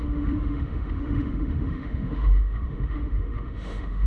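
Low wind rumble and handling noise on the microphone of a camera moving at running pace, swelling a little past halfway.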